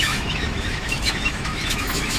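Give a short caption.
A steady mechanical clatter under a hiss, with scattered clicks and a few short high squeaks.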